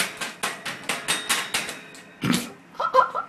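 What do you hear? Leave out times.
Eclectus parrot tearing and crumpling a glossy paper magazine with its beak.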